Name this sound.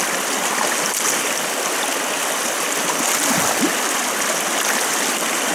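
stream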